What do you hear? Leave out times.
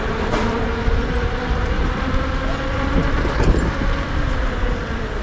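Electric scooter's 800 W motor whining while riding, its pitch slowly rising and falling as the speed changes, with a few sharp knocks from the road.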